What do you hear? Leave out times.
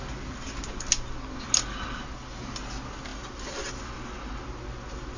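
Handling noise on a workbench: scattered clicks, knocks and light clinks of small hard objects as a circuit board and parts are picked up and set down.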